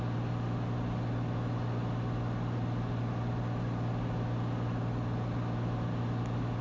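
Steady in-flight drone of a Cirrus SR22 G3's six-cylinder Continental engine and propeller, heard in the cabin, with an even low hum that doesn't change.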